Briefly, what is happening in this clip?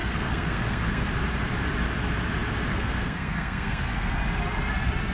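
Siemens Vectron electric locomotive pulling away.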